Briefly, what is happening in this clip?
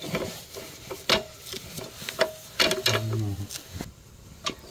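Socket wrench and extension bar clicking and clinking against a bolt on a walking tractor, in scattered, uneven metal ticks.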